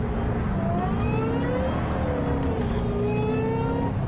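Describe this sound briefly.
Ford Shelby GT500's supercharged V8, heard from inside the cabin.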